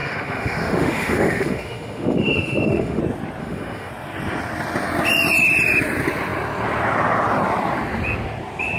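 A motorcycle and then a car passing close on a road, engine and tyre noise swelling and fading, with three short high-pitched tones; the loudest moment is about five and a half seconds in as the car goes by.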